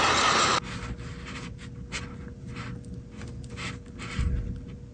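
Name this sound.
repair tool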